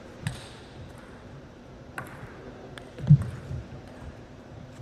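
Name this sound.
table tennis ball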